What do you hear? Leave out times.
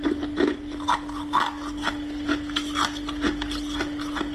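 Freezer frost crunching and crackling in quick, irregular clicks, over a steady low hum.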